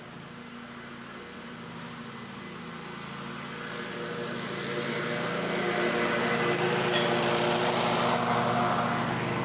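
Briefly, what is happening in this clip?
An engine drawing near at an even pace.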